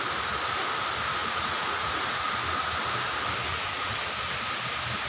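Steady hiss of rushing water, with no breaks or distinct strokes.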